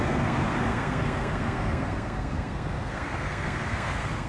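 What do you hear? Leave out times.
Indian Ocean breakers washing in on a reef and beach.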